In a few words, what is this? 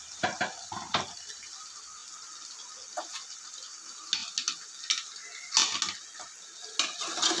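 ladle and pot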